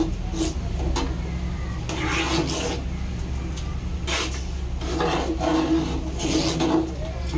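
Metal ladle scraping and stirring thick champorado in a large aluminium pot, a string of short scrapes, over a steady low rumble.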